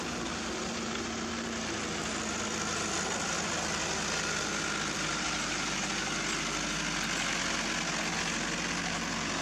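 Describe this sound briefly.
CAT 320D hydraulic excavator and diesel truck engines running while rock and dirt are loaded into a dump truck, with a few sharp knocks of stone.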